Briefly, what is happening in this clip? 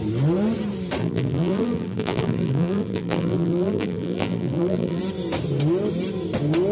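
Car engine being revved over and over.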